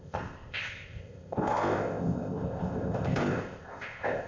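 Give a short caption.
Pool balls knocking and clunking on a sinuca table during a shot: a few knocks.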